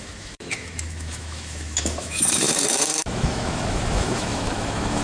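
A low hum with a few clicks, then a loud noisy burst of under a second about two and a half seconds in that cuts off sharply. From there on, a 2009 Nissan Qashqai's engine runs steadily as the car moves slowly over snow.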